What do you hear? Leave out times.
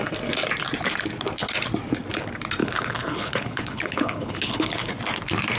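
Plastic wrapper of a chocobar ice cream bar crinkling and rustling as it is handled and peeled back, in irregular runs of small crackles.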